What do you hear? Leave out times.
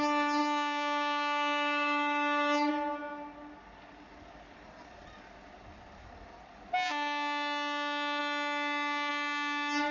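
Air horn of an Indian Railways WAP-4 electric locomotive sounding two long blasts.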